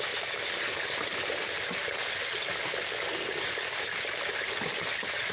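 Wood cooking fire with a lidded pot over it: a faint steady hiss with small scattered crackles and ticks.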